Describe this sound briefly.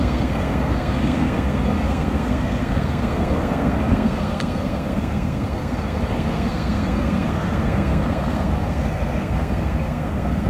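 Bell 407 helicopter's single turboshaft engine and rotors running on the ground.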